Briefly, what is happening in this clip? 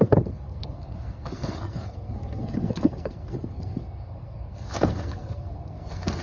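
Oak smoker chunks clunking together as they are grabbed by hand from a crate and dropped into a sack: a handful of irregular wooden knocks.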